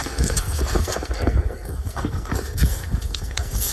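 Small trout flopping on dry grass and rock, a run of irregular slaps and taps, with wind rumbling on the microphone.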